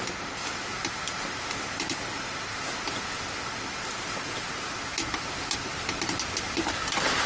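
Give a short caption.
Close-up sounds of hands at work on a log cabin: a rustle early on.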